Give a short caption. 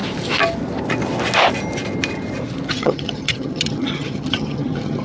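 Short metallic clicks and clinks of a wrench working on the O2 sensor fitting of a heat-wrapped motorcycle exhaust header.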